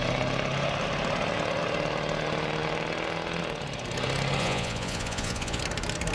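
Custom dune buggy's rear-mounted engine running steadily as the buggy pulls away slowly, with a brief rise in level about four seconds in.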